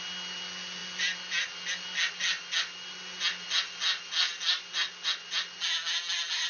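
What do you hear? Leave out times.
High-speed rotary drill running at about 8,000 revs, its 600-grit wet-and-dry abrasive disc sanding a scratch out of a wet glass paperweight. Under a steady motor whine.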